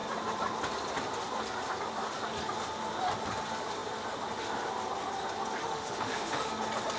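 Automatic poultry-house inspection trolley travelling along its rail between the tiers of layer-hen cages: a steady running hum with scattered clicks.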